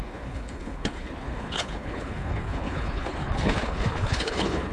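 Mountain bike rolling over stone paving slabs: a steady low rolling rumble, with a few sharp clicks and a short run of rattling clicks about four seconds in.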